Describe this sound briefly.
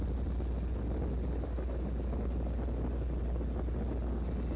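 Motor-driven wire wheel running steadily with a loud low hum as it scrubs corrosion off a thermostat housing. A higher scratching hiss rises and falls several times as the metal part is pressed against the spinning bristles.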